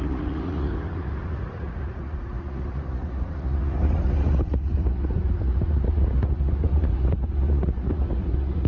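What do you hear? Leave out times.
A car driving, heard from inside the cabin.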